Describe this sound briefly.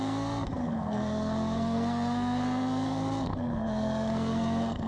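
Audi Sport quattro rally car's turbocharged five-cylinder engine pulling hard, its pitch climbing through each gear and dropping sharply at several gear changes.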